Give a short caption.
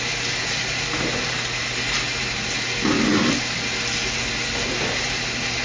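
Water running steadily from a hose into a plastic basin over a constant hum, with a few short splashes as water is scooped up and poured over a wet dog.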